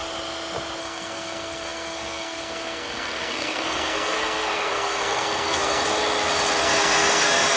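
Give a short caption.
Kreg plunge-cut track saw starting up and running along its track, cutting through a sheet of plywood.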